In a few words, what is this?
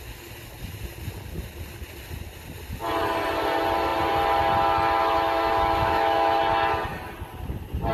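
train horn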